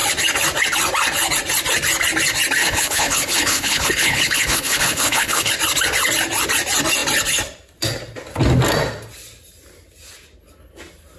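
Rasp working the ash-coloured wood of a hand-carved hatchet handle: rapid back-and-forth scraping strokes that stop about two-thirds of the way in, followed by one short, louder burst of noise.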